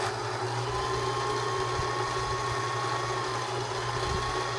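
Meister 76 sewing machine's electric motor running steadily on the foot pedal, spinning the bobbin winder while the sewing mechanism is declutched. It is a constant hum with a high whine that sags briefly in pitch about midway, then recovers.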